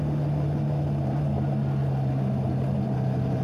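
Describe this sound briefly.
Motorcycle engine running under way, a steady drone whose pitch steps up and down a few times as the throttle changes.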